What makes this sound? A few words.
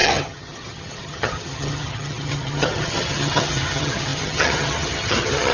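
frying onions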